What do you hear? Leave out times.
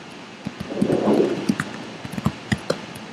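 Computer keyboard being typed on: short, irregular key clicks.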